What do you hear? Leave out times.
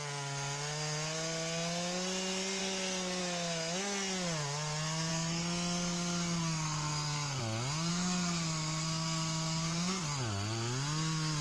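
Makita 7300P two-stroke chainsaw with a Stihl RS chain on a 20-inch bar, cutting through a large beech log at full throttle. The engine note sags and recovers several times as the chain bites into the wood.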